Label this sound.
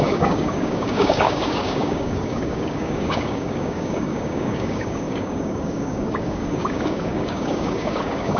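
waves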